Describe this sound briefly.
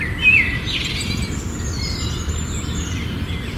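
Small songbirds singing and calling.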